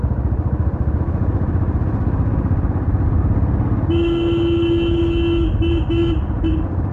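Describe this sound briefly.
Motorcycle engine running on the move, with a steady rumble of engine and wind.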